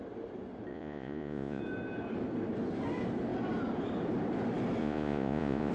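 MBTA Orange Line subway train, a Hawker Siddeley-built car, running into an underground station: a rumbling, rattling roar of wheels on rails that grows steadily louder as it approaches, with a few brief high squeals about one to three seconds in.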